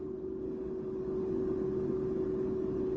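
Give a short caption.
Countertop air fryer's fan running.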